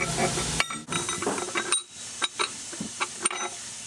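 Steel low/reverse pressure plate of a Chrysler 42RLE automatic transmission clinking and clicking against the case and clutch pack as it is set into place: a run of sharp metallic clinks, several with a short ring. A steady background hiss cuts off just under a second in.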